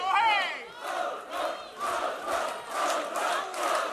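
Fight crowd chanting in rhythm, about two beats a second, with faint claps. A long, wavering shout fades out in the first half-second.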